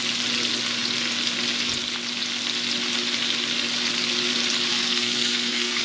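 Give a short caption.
Chopped cabbage frying in an oiled skillet on a gas burner: a steady sizzling hiss, with a steady low hum underneath.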